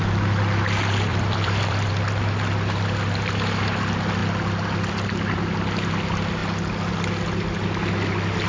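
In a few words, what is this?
cicada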